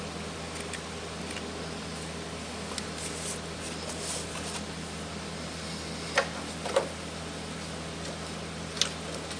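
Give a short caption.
Steady low machine hum, with faint scrapes and ticks of a hoof knife paring a horse's hoof.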